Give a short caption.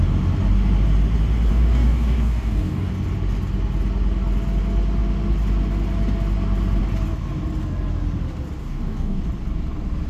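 Scania NewOmnicity city bus heard from inside the passenger cabin while driving: a steady low engine and road rumble, with a faint whine that rises and falls in pitch now and then as it changes speed.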